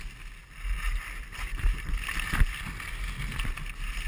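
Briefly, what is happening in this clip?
Skis hissing and scraping over snow on a downhill run, with wind buffeting the microphone and occasional thumps over the bumps.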